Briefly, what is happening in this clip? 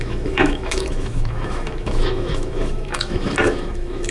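Close-miked wet chewing and mouth smacking of a person eating rice and mutton curry by hand, a run of many small clicks.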